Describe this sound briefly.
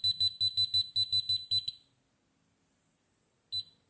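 Kaiweets KM601 multimeter's non-contact voltage (NCV) beeper.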